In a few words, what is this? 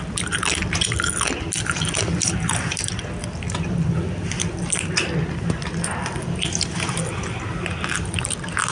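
chewing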